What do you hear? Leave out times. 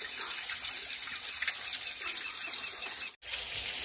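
Countryside ambience.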